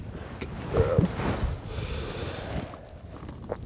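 Breathy, wheezing laughter trailing off, with a short voiced chuckle about a second in.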